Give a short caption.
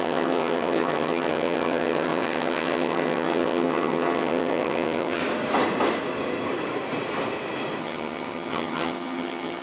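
113 series electric train pulling out and accelerating past: the traction motors' hum rises slowly in pitch while the wheels clack over rail joints.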